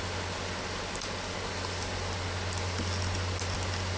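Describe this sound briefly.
A few separate computer mouse clicks over a steady low hum.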